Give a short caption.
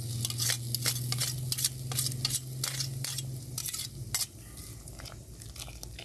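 Metal slotted spoon and ladle clinking and scraping against a metal cooking pot as fried shallots and garlic are tipped into simmering spinach soup and stirred in, with many quick knocks.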